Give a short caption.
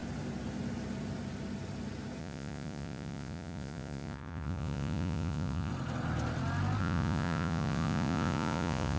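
Renault 4CV's rear-mounted 750 cc four-cylinder engine driving along.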